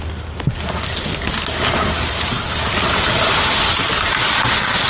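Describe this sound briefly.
Hatchet chopping a thin green sapling pole on the ground: four heavy strikes spread out.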